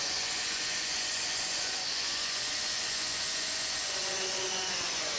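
Power tool cutting clamped stainless steel sheet: a loud, steady cutting noise with a motor whine that wavers and dips under load.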